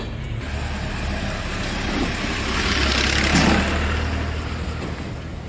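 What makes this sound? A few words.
hammer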